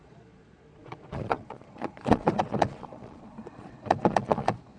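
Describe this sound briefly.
Car door handle pulled again and again against a locked door, clicking and rattling in quick clusters, the door held shut by the lock.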